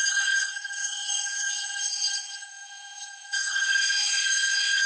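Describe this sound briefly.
CNC router spindle whining at a steady high pitch, with two long stretches of louder noise as the bit cuts into the wood.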